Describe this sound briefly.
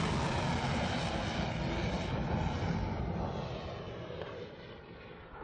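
Nour cruise missile launching from a warship.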